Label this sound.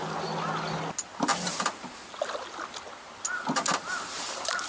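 trolling motor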